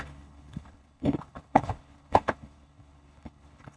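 Foil trading-card packs and cards being handled on a table: several short, faint taps and crinkles, bunched together in the middle.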